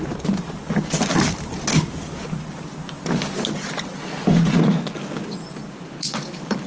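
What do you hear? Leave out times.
Scattered clicks, knocks and a brief rustle as an EGO battery backpack leaf blower is handled and lifted by its harness straps; the blower itself is not running.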